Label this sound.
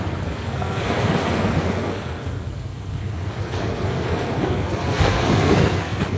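waves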